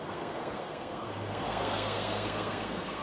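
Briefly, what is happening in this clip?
Rough sea.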